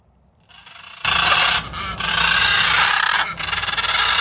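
Blue-and-gold macaws screeching: loud, harsh, raspy calls starting about a second in, running in several long calls with short breaks between them.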